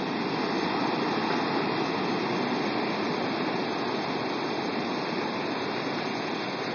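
Surf from large storm-surge waves breaking and washing up a beach: a steady rushing wash.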